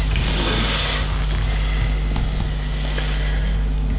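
A page of a paper instruction booklet being turned and smoothed down, a soft rustle in the first second. Under it runs a steady low electrical hum, with a few faint clicks of loose LEGO pieces.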